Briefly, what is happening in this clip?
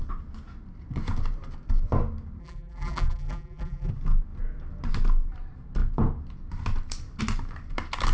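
Hands unpacking a hockey card box: cardboard and wrapping torn and rustled, with scattered sharp clicks and taps of hard plastic card cases being handled and set down.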